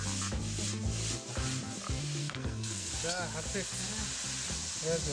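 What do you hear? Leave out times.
Chopped bell peppers, greens and tomatoes sizzling in a hot frying pan as they are stirred with a wooden spatula.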